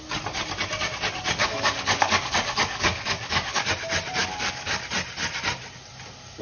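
Rhythmic rasping strokes on a wooden cutting board, about five a second, stopping shortly before the end: food being worked by hand during kitchen preparation.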